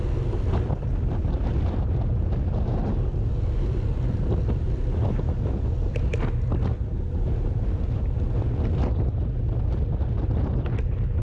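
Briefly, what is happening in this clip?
Steady wind buffeting on the microphone of a camera riding on a moving bicycle, a loud, constant rumble.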